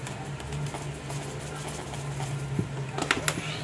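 Dried parsley being shaken from a spice jar onto raw chicken in a glass bowl, with light scattered pattering and ticking, over a steady low hum. A couple of brief sharper sounds come about three seconds in.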